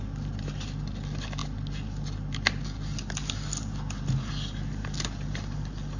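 Tape-laminated paper being handled and taped, with scattered crinkles and small clicks of the plastic-coated paper and sticky tape, over a steady low hum.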